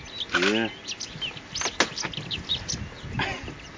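Wild birds calling, a run of short, quick whistled chirps, with one sharp click about two seconds in.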